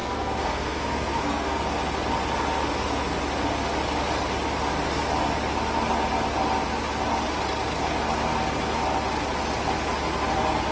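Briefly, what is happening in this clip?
Bell 429 helicopter running on the ground with its rotor turning at speed, about to lift off. A loud, steady low buzz from the rotor, with steady whining tones above it and a rushing noise of rotor wash.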